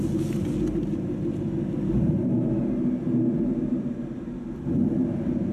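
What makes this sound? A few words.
car engine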